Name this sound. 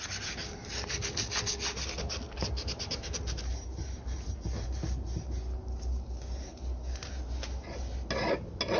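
hand scraping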